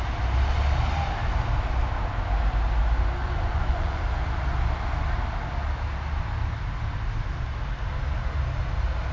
all the mornings of the ... - sept 2 2013 monday 08:50
2 September 2013, 08:50